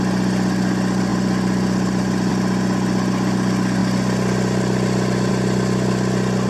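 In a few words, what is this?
diesel engine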